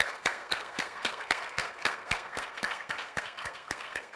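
Audience clapping, the individual claps plainly heard, slowly dying away towards the end.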